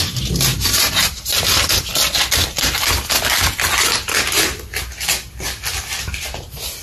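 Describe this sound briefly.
Adhesive paper stuck to a cat's paws crackling and peeling off a wooden floor as the cat walks, an irregular run of sticky crackles and tearing sounds.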